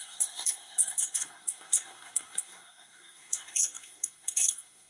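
Irregular light metallic clicks and ticks of small tools and parts being handled around a shotgun barrel clamped in a drill-press vise, with a short lull midway.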